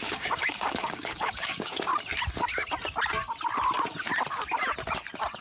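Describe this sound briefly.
Chickens clucking, mixed with the quick pecking and rustling of ducks and chickens feeding on paddy rice in a bucket.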